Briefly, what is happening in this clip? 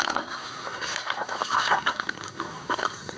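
Pages of a picture book being turned and handled: a run of irregular paper rustles, crinkles and sharp clicks.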